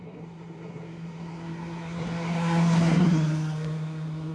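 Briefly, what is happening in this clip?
The Jensen Interceptor's big V8 running as the car cruises, heard inside the cabin with a steady drone and road rumble.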